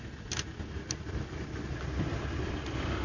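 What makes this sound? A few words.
rumble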